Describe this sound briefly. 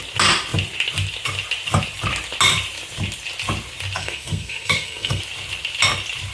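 Metal spoon stirring a crunchy noodle mix in a ceramic bowl, scraping and clinking against the bowl in an irregular run of small clicks, with a few louder knocks.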